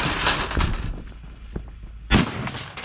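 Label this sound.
firecracker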